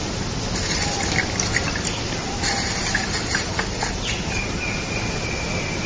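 Water poured in a thin stream from a small plastic container into a miniature aluminium pot, trickling faintly with small splashes, stopping near the end.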